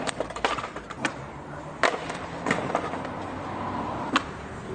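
Skateboard clattering over brick paving stones after a bailed ollie down a stair set: a string of sharp knocks, loudest at the start and about two seconds in, over the rumble of the wheels rolling.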